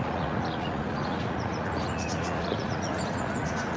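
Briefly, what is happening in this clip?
Outdoor ambience.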